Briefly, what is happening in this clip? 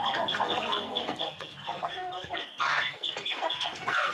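Chickens clucking amid a mixed flock of chickens, ducks and geese feeding together at a rice basin, with a few louder squawks.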